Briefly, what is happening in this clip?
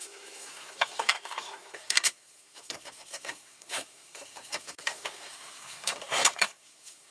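Scattered, irregular metallic clicks and knocks of hand tools working on steel brake pipes and their fittings.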